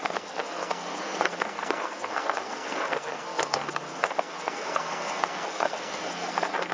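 Ride noise on a moving vehicle: wind rushing over the microphone with constant small rattles and knocks, over a low hum that swells and fades.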